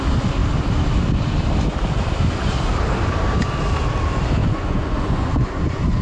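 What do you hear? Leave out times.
Sur-Ron electric dirt bike ridden over a bumpy dirt trail: a faint motor whine that rises and falls slightly in pitch over heavy rumble and wind on the microphone.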